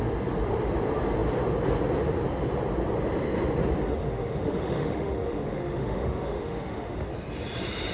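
Subway train running through a tunnel with a loud, steady rumble. About seven seconds in, the wheels start a high, steady squeal as the train takes a curve.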